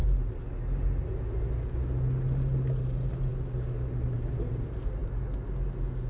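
Engine and road noise heard inside a vehicle cab while driving and pulling a trailer: a steady low rumble that gets a little heavier about one and a half seconds in.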